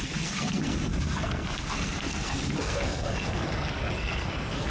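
Wind rumbling on the microphone and river water lapping against a small boat, with many small splashes and drips as a wet drift net is hauled in over the side by hand.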